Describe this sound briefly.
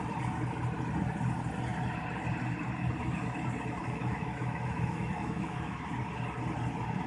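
Ford 5880 tractor's diesel engine running steadily under load as it pulls and powers a straw chopper through cut wheat straw, with the chopper working alongside. A steady low engine drone.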